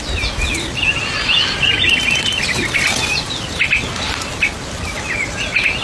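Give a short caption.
Birds chirping and calling: a steady run of many short, high chirps.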